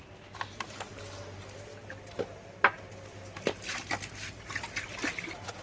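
Irregular light clicks and taps from hands handling a plastic spice jar and seasoning raw fish pieces in an iron pan, with the sharpest knock about three seconds in.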